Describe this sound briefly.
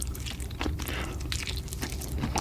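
Close-miked eating of sauce-coated fried chicken.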